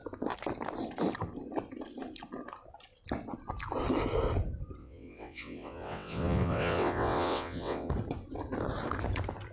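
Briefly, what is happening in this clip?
Close-miked chewing and wet mouth sounds of a man eating roast chicken with his fingers, with scattered sharp clicks and short bursts of louder chewing.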